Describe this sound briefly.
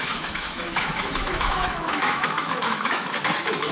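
Wooden silk handlooms clattering: a rapid, irregular run of wooden knocks and clacks from the beaters and shuttles of looms at work.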